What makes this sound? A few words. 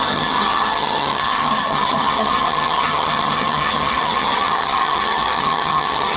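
hair dryer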